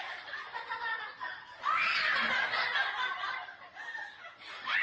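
Children laughing excitedly, loudest in bursts about two seconds in and again near the end.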